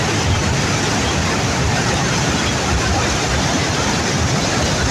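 Bagmati River in flood, a wide muddy current rushing past as a steady wash of flowing water, with an irregular low rumble underneath.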